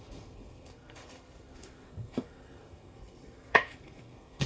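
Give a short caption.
Trading cards and packs handled on a tabletop, giving irregular sharp taps and knocks as cards are shuffled and set down.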